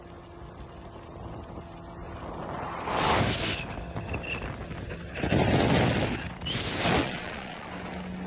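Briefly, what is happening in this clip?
Motorcycle riding at speed.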